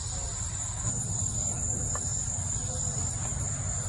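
Steady high-pitched chorus of field insects, with a low rumble underneath.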